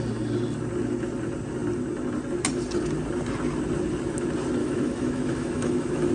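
A steady low whirring hum with three light clinks of a metal ladle against the stainless steel pot of soup.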